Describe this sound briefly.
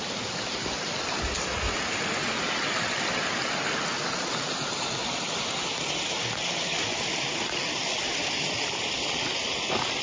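Shallow rocky stream running steadily over stones, a continuous sound of flowing water, with a few faint clicks.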